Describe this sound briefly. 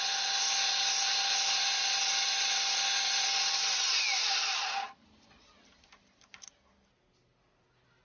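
Drilling machine spindle running with a small drill bit boring the pin hole through a wooden knife handle block.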